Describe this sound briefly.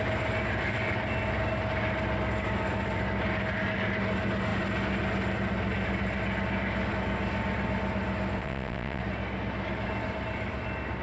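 A very slow-moving intermodal freight train rolling past, a steady rumble with several steady whining tones over it that slowly grows quieter.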